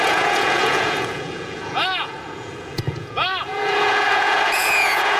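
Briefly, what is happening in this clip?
Rugby stadium crowd noise.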